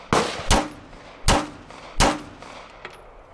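Five pistol shots fired in a quick, uneven string over about three seconds, each a sharp crack followed by a short ringing echo.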